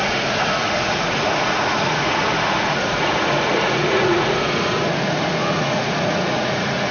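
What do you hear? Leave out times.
Bench drill press running and boring a large hole into plywood: a steady motor-and-cutting noise with a faint high whine.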